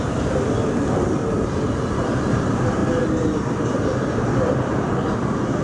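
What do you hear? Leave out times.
New York City Subway 2 train pulling into the station: its wheels clatter over the rail joints.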